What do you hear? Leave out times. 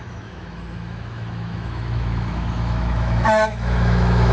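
Diesel semi-trucks pulling tank trailers drive past one after another, each engine growing louder as it nears and fading as it goes.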